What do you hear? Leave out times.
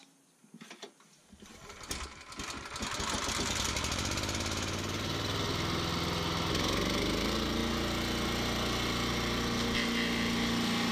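Small gasoline engine of a walk-behind stump grinder: a run of clicks and knocks.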